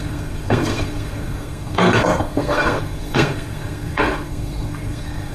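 Metal spoon stirring thick chicken liver masala gravy in a non-stick pan, clinking and scraping against the pan about five times.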